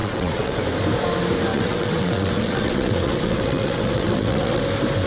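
Car driving on a rain-flooded road, heard from inside the cabin: a steady low rumble of engine and tyres through standing water, with a faint whine that rises slowly in pitch.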